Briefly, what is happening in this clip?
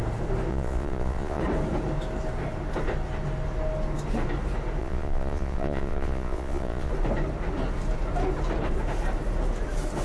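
Interior running sound of a Keisei AE100 series train car in motion: a steady rumble of wheels on rail, with scattered clicks over rail joints.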